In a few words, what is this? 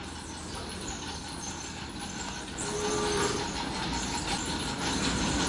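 cow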